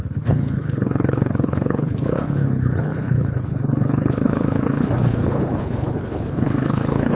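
Motorcycle engine running as the bike pulls away and rides slowly in traffic, getting louder about half a second in, then holding a fairly steady note with small changes in revs.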